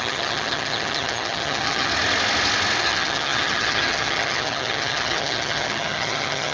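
Steady mechanical running noise, like an engine or machinery idling, with no separate knocks or bangs.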